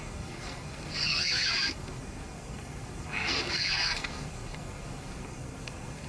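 Spinning reel's drag buzzing in two short runs, about a second in and again about halfway through, as a hooked striped bass pulls line. A low steady wash of wind and water runs underneath.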